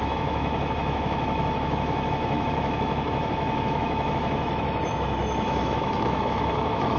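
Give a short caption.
Cabin sound of a Neoplan AN459 articulated bus from the back seat: its Caterpillar C9 ACERT inline-six diesel and drivetrain running steadily as a low drone, with a steady high whine above it.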